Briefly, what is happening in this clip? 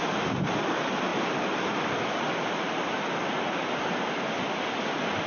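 Ocean surf breaking and washing up the beach in a steady rush.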